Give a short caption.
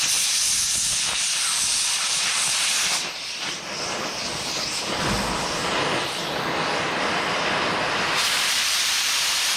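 Oxy-fuel cutting torch running with a loud, steady hiss as it cuts into an auger pilot bit.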